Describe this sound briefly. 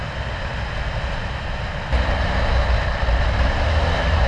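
Adventure motorcycle running on the move, its engine mixed with wind and road noise.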